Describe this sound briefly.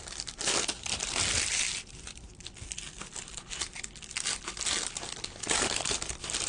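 Plastic-foil trading-card pack wrappers crinkling and tearing as packs are ripped open by hand. The sound comes in repeated bursts with quieter stretches between them while the cards are handled.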